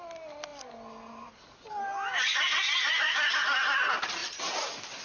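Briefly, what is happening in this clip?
Two cats caterwauling at each other in a standoff.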